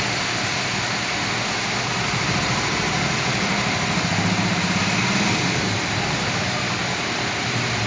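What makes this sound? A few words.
background noise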